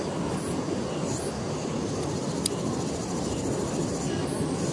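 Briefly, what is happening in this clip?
Outdoor ambience: insects chirping in short, repeated pulses over a steady rushing noise.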